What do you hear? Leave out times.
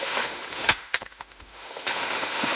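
Axe splitting firewood rounds on a chopping stump.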